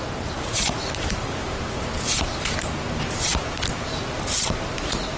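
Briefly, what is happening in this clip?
Pokémon trading cards being handled and slid one by one through a stack of cards in the hand.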